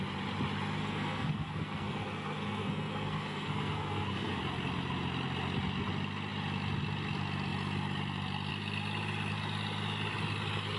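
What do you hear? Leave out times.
John Deere 5045D tractor's three-cylinder diesel engine running steadily under load, its pitch shifting a little now and then, as the cage wheels churn through flooded paddy mud.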